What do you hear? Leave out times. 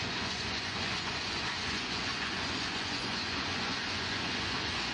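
Long freight train of wagons carrying lorry trailers, containers and tank containers rolling past close by: a steady, loud rumble and clatter of steel wheels on the rails.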